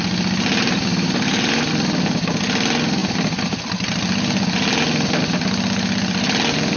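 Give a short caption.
Unrestored 1928 Indian motorcycle engine running just after a cold start.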